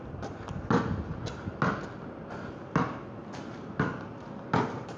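A basketball bouncing on concrete as it is dribbled: about six sharp bounces at an uneven pace of roughly one a second.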